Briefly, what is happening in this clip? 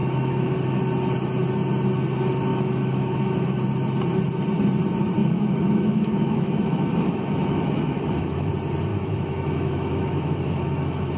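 Boeing 757-200 cabin noise while taxiing, heard from a window seat over the wing: a steady engine and air-system drone with several humming tones.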